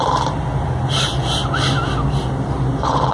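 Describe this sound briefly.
A man imitating snoring.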